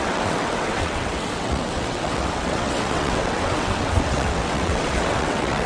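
Steady noise of big seas and the sailing catamaran's churning wake, with wind buffeting the microphone.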